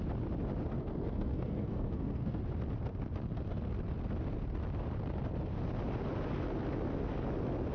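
Loud, steady rush of freefall airflow buffeting the helmet camera's microphone as the skydiver falls.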